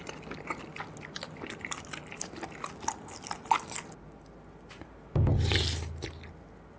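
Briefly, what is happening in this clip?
A person eating maratang: slurping glass noodles and broth and chewing.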